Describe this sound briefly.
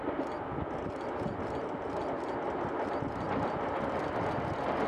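Three-car Kotoden vintage electric train (cars 120, 500 and 300) running across a steel girder bridge, with wheel clatter over the rails.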